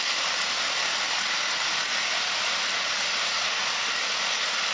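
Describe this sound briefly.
HO scale model freight trains rolling along the track, a steady whirring hiss of many small metal wheels on the rails.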